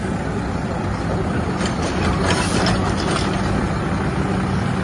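Mack automated side-loader garbage truck's diesel engine running steadily while its hydraulic arm lifts and tips a wheeled recycling cart. About one and a half seconds in comes a short spell of clattering as the cart is emptied into the hopper.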